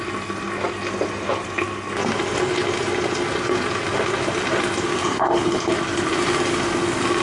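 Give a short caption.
A metal spoon clinks and scrapes against a ceramic ramekin a few times early on. Later a wooden spoon stirs the sauce in a terracotta pot, knocking against the clay now and then, over a low sizzle from the pot.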